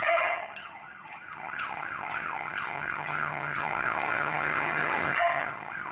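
A siren yelping, its pitch sweeping up and down about three times a second. It grows louder until about five seconds in, then drops away.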